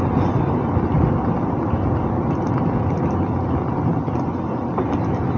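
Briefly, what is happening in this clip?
Steady low rumble of a bicycle on the move, with wind and tyre noise and a few faint ticks.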